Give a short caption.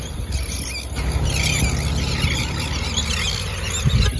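Wind buffeting the microphone in a steady low rumble.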